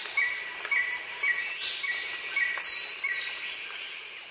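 Insect and bird ambience: a steady insect hiss with a short chirp repeating a little under twice a second and a few higher falling calls, fading gradually toward the end.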